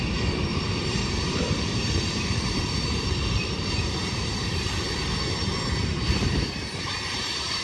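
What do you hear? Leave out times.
Freight train rolling through a curve: a dense low rumble of wheels on rail.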